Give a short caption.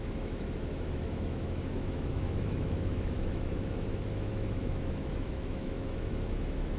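Interior sound of a New Flyer city bus in motion: a steady low engine drone and road rumble.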